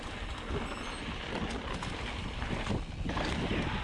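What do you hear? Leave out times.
Mountain bike riding down a rough dirt trail: tyre noise with a constant clatter of knocks and rattles from the bike, under wind on the microphone.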